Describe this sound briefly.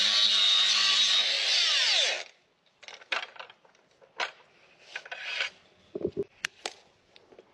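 Handheld angle grinder with a sanding disc grinding down a Shire horse's hoof.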